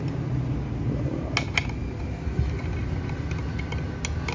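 Light metallic clicks and clinks from handling and fitting an aluminium chain-bar adapter and its clamp ring onto a cordless angle grinder, with two quick double clicks, one near the middle and one near the end, over a steady low hum.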